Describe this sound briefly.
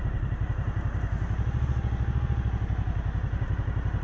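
Cagiva Navigator's V-twin motorcycle engine under way.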